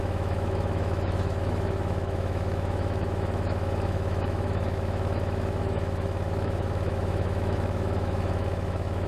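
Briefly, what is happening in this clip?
Skid steer engine idling steadily, heard from inside its open cab.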